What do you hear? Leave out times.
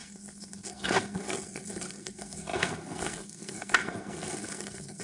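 Crumbled gym chalk being squeezed and crushed in bare hands, giving irregular crunches and soft crumbling as the powder sifts down, with a few louder crunches scattered through.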